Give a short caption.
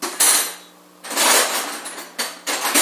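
Metal hand tools clinking and clattering in a steel tool chest drawer as they are sorted through by hand, in several separate spells with short pauses between them.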